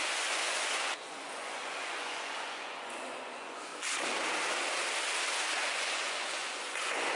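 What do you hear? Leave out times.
Steady rushing and splashing of pool water, its level jumping up and down abruptly several times.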